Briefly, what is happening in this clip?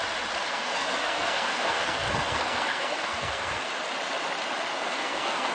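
Steady rush of flowing water, like a stream running.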